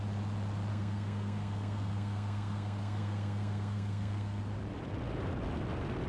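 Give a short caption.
Aeroprakt A22 light aircraft in cruise flight, heard from a camera mounted outside the airframe: a loud, steady rush of airflow on the microphone mixed with engine and propeller noise.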